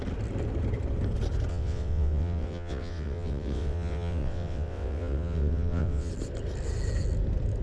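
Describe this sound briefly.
Steady low rumble of wind buffeting the microphone on an open boat at sea, mixed with the sea around the hull. Under it, a spinning reel is cast and wound in.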